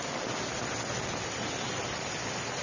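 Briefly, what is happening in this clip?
Heavy monsoon rain falling steadily, a dense even patter of drops on floodwater and on an umbrella held close overhead.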